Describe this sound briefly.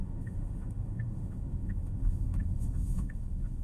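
Low, steady road and engine rumble heard from inside a moving car.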